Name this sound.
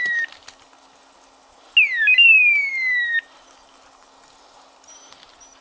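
screech call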